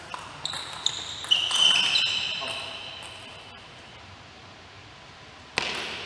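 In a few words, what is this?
table tennis ball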